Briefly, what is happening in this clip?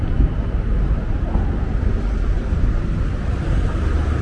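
Busy city-street ambience: a steady rumble of road traffic, cars passing close by the pavement.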